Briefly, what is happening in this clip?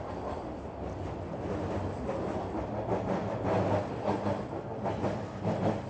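TTC Line 1 subway train pulling out of the platform: a steady rumble.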